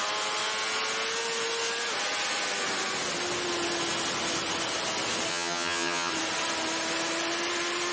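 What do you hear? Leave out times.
BMW S1000RR superbike's inline-four engine running at high revs on track, under a strong rushing hiss of wind.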